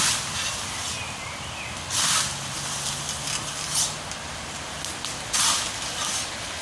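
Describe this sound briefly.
Scythe mowing tall grass.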